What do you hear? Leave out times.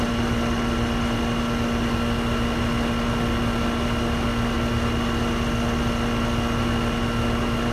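A steady hum with a few constant tones over an even hiss, unchanging throughout.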